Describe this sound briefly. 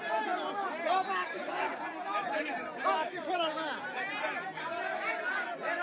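Crowd chatter: many people talking at once, their voices overlapping continuously with no single speaker standing out.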